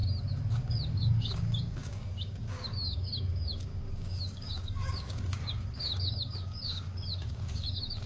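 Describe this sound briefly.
A crowd of baby chicks peeping nonstop.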